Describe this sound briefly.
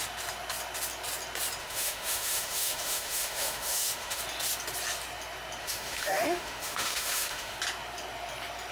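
Paintbrush stroked over a woven wood-splint basket: a run of short, irregular scratchy brushing strokes as paint is worked into the weave.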